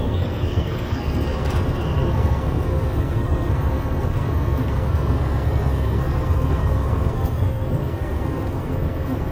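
Semi truck with a flatbed trailer travelling at highway speed: a steady low rumble of engine and tyres on the road.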